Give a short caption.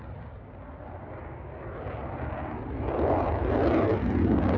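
Saab JAS 39 Gripen fighter jet flying a display overhead.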